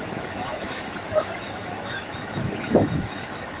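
Steady outdoor background noise with faint, brief voices about a second and a half and three seconds in.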